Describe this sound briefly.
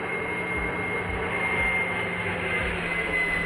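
Electric ducted fan of a Freewing MiG-21 model jet whining steadily in flight as it passes low.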